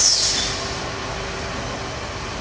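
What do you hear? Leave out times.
Crane engine running steadily with a low hum.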